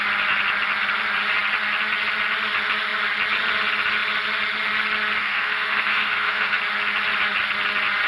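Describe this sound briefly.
DJI F550 hexacopter's six electric motors and propellers giving a steady, loud buzzing whine in flight, its pitch wavering slightly as the throttle changes.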